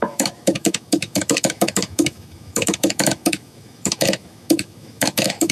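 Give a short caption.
Keys of a plastic desktop calculator being pressed in quick, irregular clusters of clicks with long-nailed fingertips, as a column of bill amounts is keyed in and totalled.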